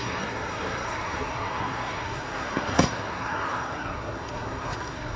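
Wooden beehive box being handled as the upper storey is tipped open, with one sharp knock about three seconds in over a steady background hiss.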